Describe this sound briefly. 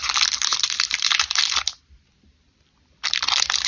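Glue slime being handled.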